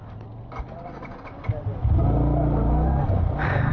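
Low engine rumble heard from the seat of a motorcycle riding through slow traffic, jumping much louder about two seconds in and holding a steady note.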